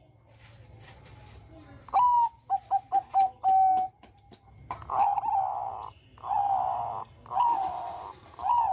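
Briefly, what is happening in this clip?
Zebra dove (perkutut) cooing. Three short phrases each open with a rising note and break into a fast run of clipped coos.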